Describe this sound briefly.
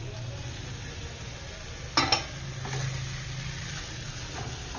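Wooden spatula stirring and scraping raw chicken pieces through curry spice paste in a nonstick wok, with a quiet frying sizzle. Scattered knocks of the spatula against the pan.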